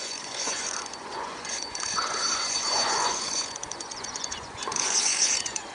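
Fishing reel clicking and ratcheting steadily while a hooked carp is fought toward shore.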